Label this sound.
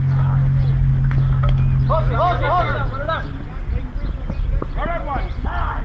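softball bat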